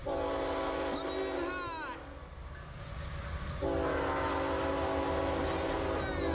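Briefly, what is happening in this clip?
Norfolk Southern GE ET44AC locomotive's multi-note air horn sounding for a grade crossing.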